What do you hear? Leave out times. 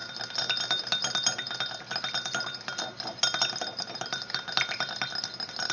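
Metal mini whisk beating rapidly against the inside of a small glass bowl, a fast, continuous run of light clinks with a faint glassy ring, as oil is whisked into vinegar to emulsify it.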